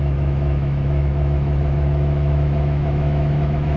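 Fiat 126's air-cooled two-cylinder engine running steadily under way, a constant drone heard from inside the small car's cabin.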